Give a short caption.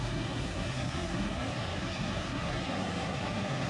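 Claas Jaguar 970 self-propelled forage harvester running under load while chopping maize for silage: a steady heavy drone of the engine and the cutterhead and blower, with no break.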